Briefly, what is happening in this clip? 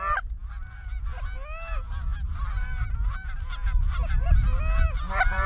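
Canada geese honking and clucking loudly and constantly as a flock works in over the decoys.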